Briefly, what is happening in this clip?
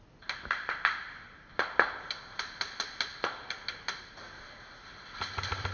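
Airsoft guns firing in a concrete warehouse.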